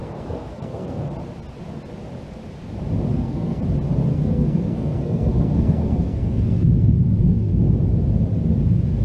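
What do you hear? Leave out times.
Thunder rolling in a thunderstorm.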